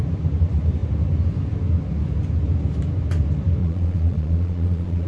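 A steady low rumble or hum, with a faint tick about three seconds in.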